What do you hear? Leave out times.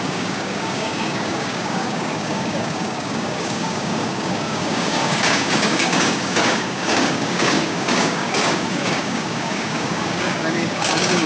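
Fairground din from a small kiddie roller coaster, its train of cars rumbling along the steel track.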